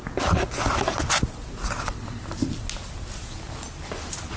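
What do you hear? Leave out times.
Handling noise from a camera being picked up and carried.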